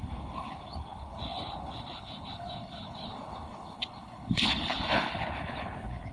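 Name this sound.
duck call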